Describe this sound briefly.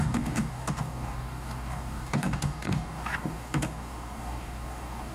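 Computer keyboard being typed on in short bursts of keystrokes with brief pauses between them, over a faint steady low hum.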